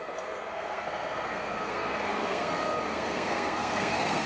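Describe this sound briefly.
Passenger train on the South Western Main Line moving through the station.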